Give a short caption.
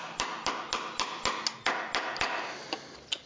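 Sharp metal-on-metal taps as a screwdriver is worked against the connecting-rod cap bolts of a Citroën U23 engine to lock them in place. The taps come in quick runs of several strikes with short pauses between.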